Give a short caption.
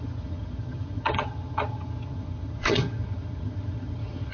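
Garrard autochanger in a Bush radiogram cycling: a string of mechanical clicks and clunks as a 45 rpm record drops and the tonearm swings over and sets down.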